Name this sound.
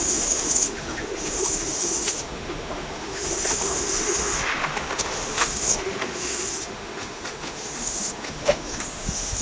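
insect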